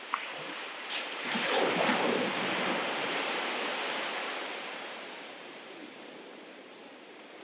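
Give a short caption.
Ocean surf washing onto the beach in repeated swells.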